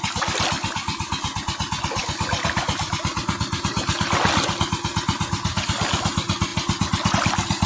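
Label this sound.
engine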